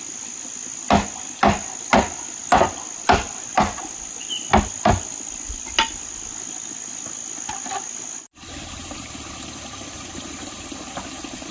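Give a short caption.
Sharp knocks of a tool striking bamboo.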